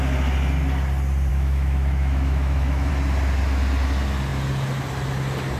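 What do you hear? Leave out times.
Diesel engines of semi-trucks running at low speed, a deep steady rumble, as tractor-trailers pull out through a depot gate one after another.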